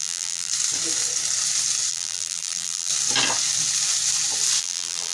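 Chopped vegetables sizzling in hot oil in a metal kadhai, stirred with a wooden spatula, with one louder knock about three seconds in. This is the stage where the vegetables are being fried.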